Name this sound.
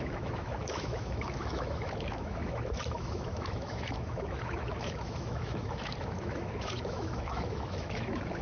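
kayak paddle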